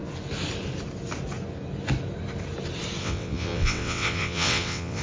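A few faint, scattered taps and clicks of foil-wrapped trading card packs being handled and picked up from a stack on a table.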